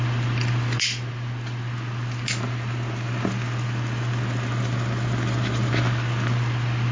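A lighter clicking sharply twice, about a second and a half apart, then once more faintly, as it is struck to set the end of a fluorocarbon fishing line alight. Under it runs a steady low hum, the camcorder's own motor-like noise in dim light.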